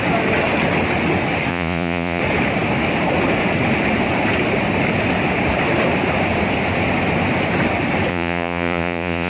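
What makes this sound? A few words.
river water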